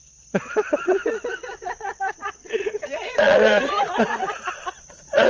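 A group of young people's voices laughing and shouting excitedly over one another, louder in two outbursts in the second half. A steady high insect drone, like crickets or cicadas, runs behind.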